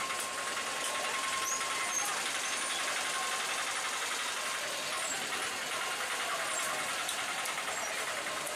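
Steady din of engine and traffic noise around a busy fish stall, with a few sharp knocks from cleaver work on a wooden chopping block.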